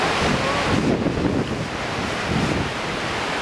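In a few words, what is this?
waterfall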